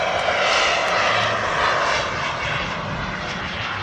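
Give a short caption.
Turbine jet engines of a large radio-controlled Concorde model running at high power as it pulls up and climbs away. The jet noise fades steadily as it goes.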